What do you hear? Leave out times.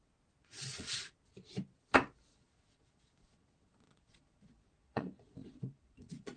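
Scattered light clicks and taps of a kitchen knife being handled, a few short scraping cuts.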